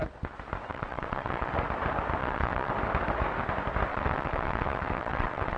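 Audience applauding, building up over the first couple of seconds and then holding steady.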